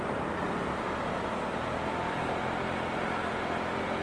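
Motor scooter engine running as it approaches, its steady hum growing clearer from about halfway in, over a constant background hiss.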